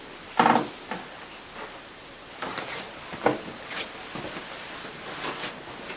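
Soft footsteps and small knocks and scuffs of a person moving about a small room. The loudest is a short knock with a brief ring about half a second in.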